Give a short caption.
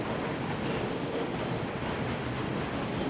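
R42 subway train running into an elevated station on steel structure.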